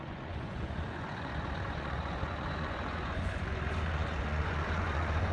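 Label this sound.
truck engine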